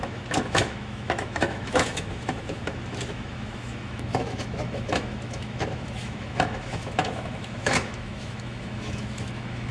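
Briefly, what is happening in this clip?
Scattered metal clicks, knocks and scrapes as a stubborn fuel level sending unit and its wire float arm are worked out through the opening of a classic Mustang fuel tank.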